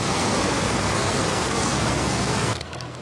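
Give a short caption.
Steady, heavy rush of rain and floodwater from the swollen river.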